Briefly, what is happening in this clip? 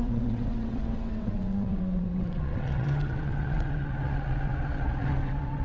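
Citroën Saxo Cup race car engine heard from inside the cabin, running hard under load.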